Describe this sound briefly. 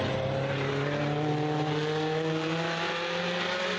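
Super Stock four-cylinder dirt-track race cars running laps, several engines at once, their pitch rising and falling as the cars accelerate and pass.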